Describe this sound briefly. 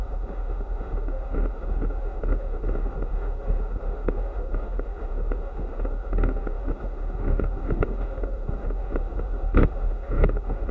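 Bicycle ride heard from a bike-mounted camera: steady rumble of the tyres on rough ground with wind on the microphone, and many small knocks and rattles as the bike and camera jolt over bumps.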